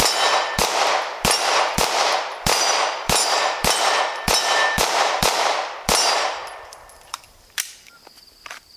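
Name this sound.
pistol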